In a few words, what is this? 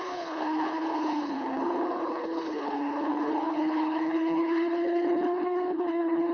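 motorcycle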